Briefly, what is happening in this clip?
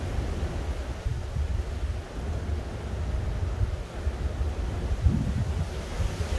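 Gusty hurricane wind blowing through trees.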